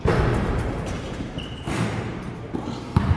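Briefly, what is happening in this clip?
Basketballs bouncing on a gym court: many irregular sharp thuds throughout.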